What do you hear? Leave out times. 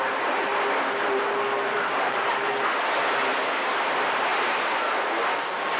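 CB radio receiver putting out steady hiss and static, with faint steady heterodyne whistles from overlapping carriers and garbled distant voices buried in the noise: a crowded, noisy band open to long-distance skip.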